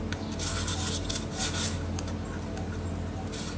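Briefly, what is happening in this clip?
A pen writing on the curved side of a paper coffee cup.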